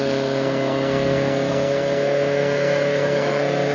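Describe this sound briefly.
Light single-engine taildragger's engine and propeller running at taxi power.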